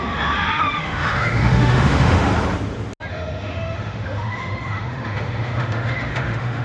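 A roller coaster train rumbling along its track overhead, swelling to its loudest about one and a half to two and a half seconds in, with high squeals above the rumble. After an abrupt cut, a steadier rumble of a ride train moving on its track, with short high squealing tones.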